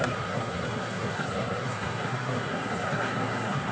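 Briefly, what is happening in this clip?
Okra pieces deep-frying in a kadai of hot oil.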